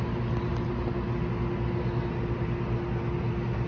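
A steady machine hum: a low drone with a steady higher humming tone above it over a faint hiss, unchanging throughout.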